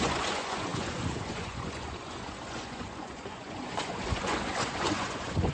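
Surf washing against shoreline rocks, with wind buffeting the microphone in a low rumble. Two sharp clicks stand out, about three and a half and five and a half seconds in.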